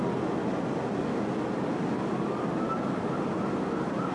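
Fire truck siren sounding faintly over steady city traffic noise: one slow rising and falling wail, switching to a faster yelp near the end.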